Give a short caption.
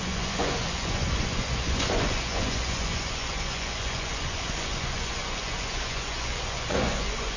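Cartons of motor oil knocking and thudding as they are handled and set down in a truck's cargo box: a few separate thumps.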